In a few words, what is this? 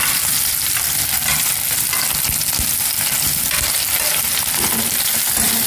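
frying food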